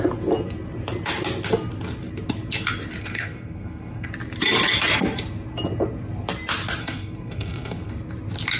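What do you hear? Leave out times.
Eggs being cracked and a metal fork clinking and scraping against a ceramic bowl while a piece of eggshell is fished out of the raw egg. Many small clicks and taps.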